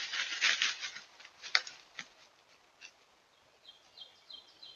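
Coyote footsteps in dry leaf litter: a quick run of crackles in the first second, then a few single snaps. Near the end a bird sings a short series of repeated high notes.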